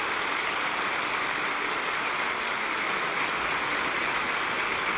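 Theatre audience applauding: a steady, dense patter of many hands clapping.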